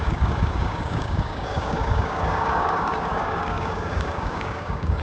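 Wind buffeting a phone microphone, with uneven low rumbling and a faint hiss. The sound swells slightly about two and a half seconds in.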